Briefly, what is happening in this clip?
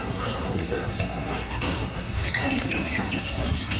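Players' voices on an outdoor handball court, with many short knocks and slaps of handballs being caught, thrown and bounced, and gusts of wind on the microphone.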